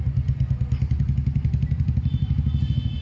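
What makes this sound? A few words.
engine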